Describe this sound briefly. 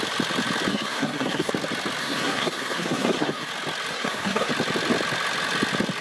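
Ford 7.3-litre Powerstroke V8 turbo diesel idling, a loud irregular diesel clatter heard close at the engine bay.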